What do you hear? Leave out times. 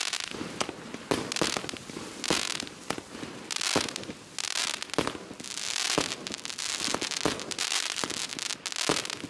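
Klasek Signature range 25-shot firework cake firing.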